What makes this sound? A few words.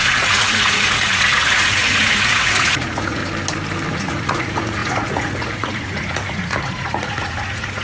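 stirring spoon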